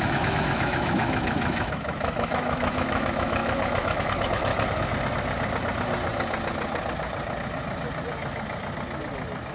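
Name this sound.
tractor engine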